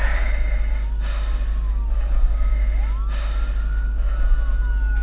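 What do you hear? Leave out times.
Sirens wailing in the distance, two or more of them, their pitches slowly rising and falling and crossing one another, over repeated heavy, shaky breaths and sighs.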